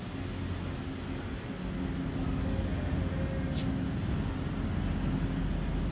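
Steady low machinery hum and rumble, with a brief faint whine about two and a half seconds in and a single sharp click about three and a half seconds in.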